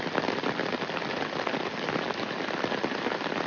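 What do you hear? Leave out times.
Heavy rain falling steadily: a dense, even hiss of countless drops striking surfaces.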